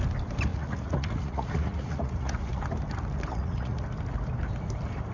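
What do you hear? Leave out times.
Low wind rumble on the microphone and water lapping against a bass boat's hull, with scattered light ticks and knocks.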